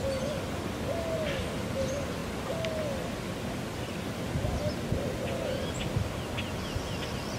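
A bird repeating a short, low arching call several times, mostly in the first half, with faint high chirps from small birds later on, over quiet outdoor background noise.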